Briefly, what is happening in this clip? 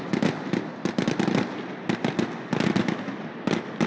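Fireworks finale.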